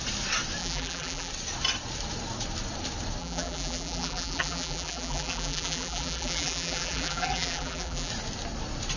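Food sizzling steadily on a hot teppanyaki steel griddle as a whole prawn cooks, with a few sharp clinks of metal spatulas on the plate near the start.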